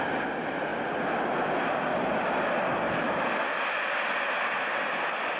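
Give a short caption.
Boeing 777-300ER's GE90 turbofan engines running on the runway.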